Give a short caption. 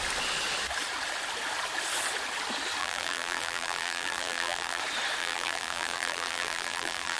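Shallow stream running steadily over rocks.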